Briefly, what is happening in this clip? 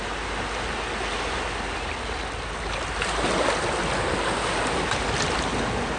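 Shoreline ambience of wind and gently lapping water.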